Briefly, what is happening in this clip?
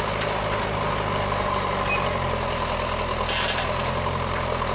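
Diesel engine of a JCB backhoe loader running while it digs and loads soil; its note shifts a few times as the hydraulics take load. A tractor's engine idles alongside, and there are a few sharp knocks.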